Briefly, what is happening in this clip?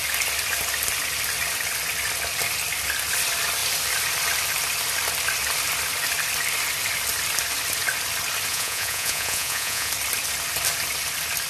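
Marinated chicken wings frying in shallow oil in a wok.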